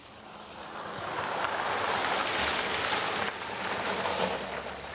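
An SUV driving up on wet asphalt: the hiss of its tyres on the wet road swells over a couple of seconds over a low engine hum, then eases as the car slows near the end.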